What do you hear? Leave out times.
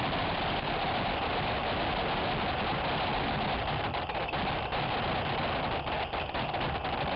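Paintball markers firing in a continuous, heavily distorted rattle, with a steady whine running through it.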